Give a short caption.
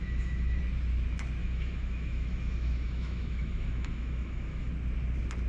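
Hurricane wind buffeting the microphone in a deep, steady rumble over the hiss of heavy rain.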